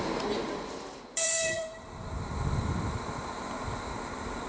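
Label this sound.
electric train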